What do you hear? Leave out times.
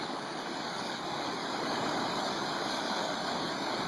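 Ocean waves washing steadily, a continuous rushing noise that swells and eases slowly in loudness.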